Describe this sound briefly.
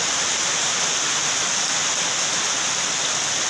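Steady rain falling, an even hiss that holds without breaks.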